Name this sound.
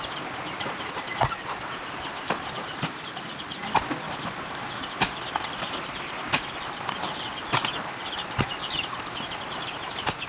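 hoe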